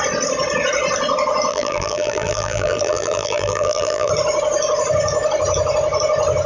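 Milking machine running: a steady hum with a fine, even rattle, and a few low knocks in the middle.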